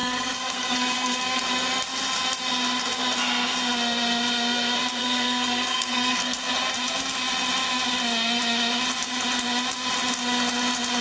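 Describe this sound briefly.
Robotic MIG/MAG welding arc laying a seam on a steel axle tube: a steady, loud buzzing hum.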